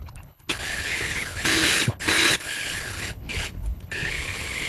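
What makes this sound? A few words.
cordless drill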